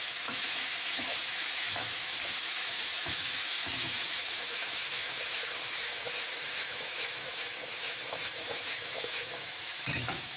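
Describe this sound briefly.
Chicken liver, gizzard and chopped onion, tomato, capsicum, ginger and garlic sizzling in oil in a non-stick pan, stirred with a wooden spatula.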